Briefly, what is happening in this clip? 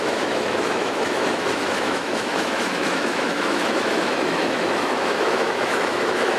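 A long double-stack intermodal container train rolling past at speed.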